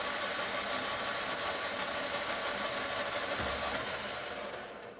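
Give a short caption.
Metal lathe cutting a brass bar: a few knocks and short bursts of cutting.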